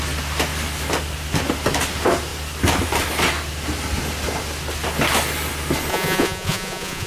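Footsteps on a travel trailer's floor and camera handling: irregular light knocks and clicks over a steady low hum.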